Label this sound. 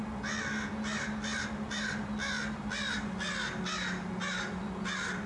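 crow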